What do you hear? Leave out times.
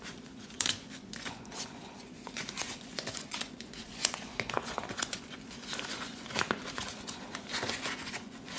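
Paper banknotes and clear plastic cash envelopes being handled, crinkling and rustling in irregular crackles.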